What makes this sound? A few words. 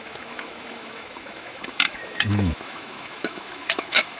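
fork on plate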